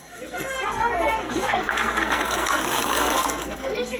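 Several people's voices chattering in the background over a steady low hum, with a few sharp clicks about two seconds in.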